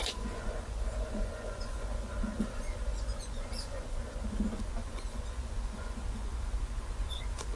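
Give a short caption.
Handling sounds of an iPhone X on a work table.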